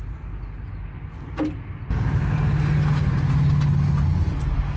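A motor vehicle's engine running, coming in suddenly about two seconds in as a steady low hum.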